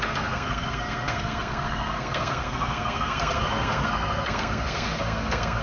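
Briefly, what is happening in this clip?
Acer AGS-1224AHD hydraulic surface grinder running under power.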